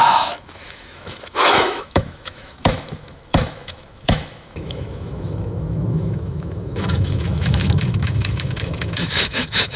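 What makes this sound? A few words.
wood cutting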